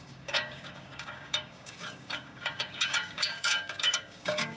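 Irregular metallic clicks and clinks, each ringing briefly, from a bolt being fitted into a screw hole of a brake rotor on the hub. The clicks come faster near the middle of the stretch.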